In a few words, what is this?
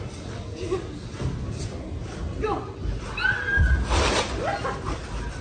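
Velcro wall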